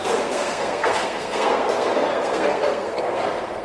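Low, even room noise in a church with a few faint clicks and rustles as metal altar vessels are handled on the altar.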